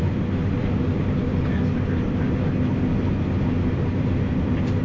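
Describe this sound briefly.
Combine harvester running while harvesting soybeans, heard inside the cab: a steady machine drone with a low hum.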